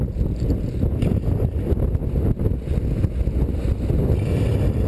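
Steady low rumble of wind buffeting the camera microphone on a boat at sea.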